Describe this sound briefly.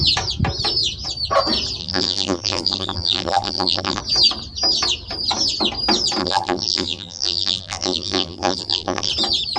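Young chickens peeping continuously in a huddle.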